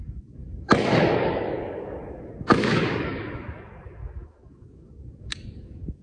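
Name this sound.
rifle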